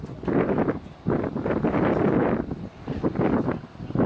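Wind buffeting the camera microphone: a loud rushing noise that surges and drops in irregular gusts.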